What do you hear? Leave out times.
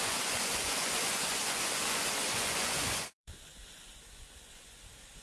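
Steady loud rush of water falling over the rocks of a partly frozen mountain waterfall.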